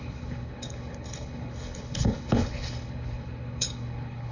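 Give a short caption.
Knife slicing a cooked ribeye steak, knocking on the cutting board.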